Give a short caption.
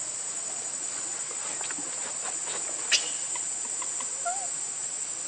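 Steady high-pitched insect drone.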